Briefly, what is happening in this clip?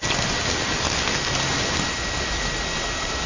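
Steady hiss of the acetylene torch flame and forge fire heating a cutlass blade to hardening heat.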